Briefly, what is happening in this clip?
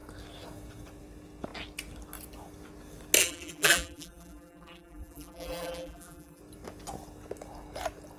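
Close-up eating sounds of a person biting and chewing saucy fried chicken strips: wet, sticky chewing with frequent small clicks and crunches.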